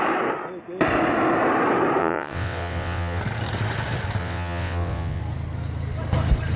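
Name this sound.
tank engine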